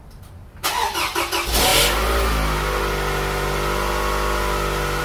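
An SUV's engine cold-started in the snow: the starter cranks for about a second, the engine catches and revs briefly, then settles into a steady idle.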